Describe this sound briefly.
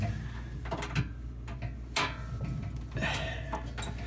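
A heavy-duty Wadsworth Electric disconnect switch being thrown to off by hand.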